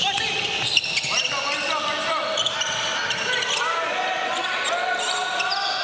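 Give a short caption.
Live basketball game sound in a large gym: a ball being dribbled on the hardwood floor, sneakers squeaking and players' voices calling out, all echoing in the hall.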